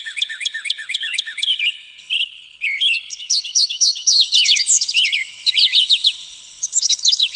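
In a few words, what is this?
birds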